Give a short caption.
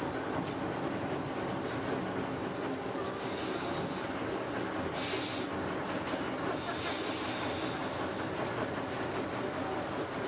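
Ruston & Hornsby diesel locomotive's engine running steadily as the train pulls away, heard from the cab, with its wheels rolling on the track. A few short hisses come later on.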